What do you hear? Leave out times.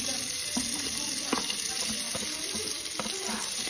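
Chopped vegetables sizzling in hot oil as they are stir-fried in an aluminium pressure cooker pot, with a spatula knocking and scraping against the pot a few times.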